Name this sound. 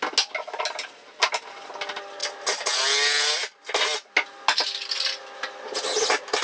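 cordless drill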